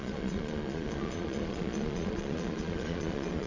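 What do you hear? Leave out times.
Empty covered hopper cars of a long freight train rolling past at close range: a steady, continuous rumble of steel wheels on the rails.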